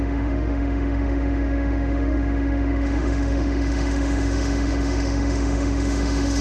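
Steady hum: a constant low-mid tone over a low rumble, with a faint high hiss that comes in about two and a half seconds in.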